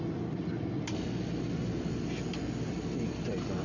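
Hobby spray booth's exhaust fan running with a steady hum, with a single light click about a second in.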